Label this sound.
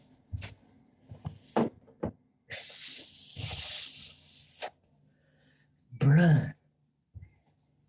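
towel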